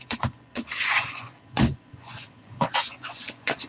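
Irregular sharp clicks and clacks, the loudest a little under two seconds in, with a short scraping rustle about a second in: stacks of hard plastic card holders handled and set on the table, and clicking at a computer keyboard and mouse.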